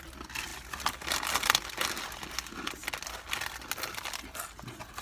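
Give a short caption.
Chip bags crinkling and rustling as they are handled.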